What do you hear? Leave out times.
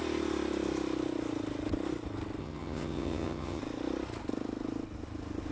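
Single-cylinder off-road engine running under load while being ridden over dirt, revving up and down with the throttle.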